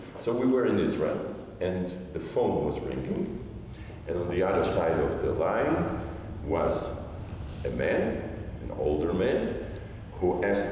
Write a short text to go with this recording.
Rafael Blau tells the story of John Koch, an important figure in the revival of the synagogue, (Sony PCM D50)